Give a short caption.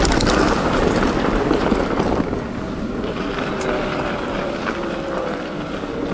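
Wind buffeting the microphone of a camera on a moving electric mountain bike, mixed with tyre rumble and rattles over a rough trail.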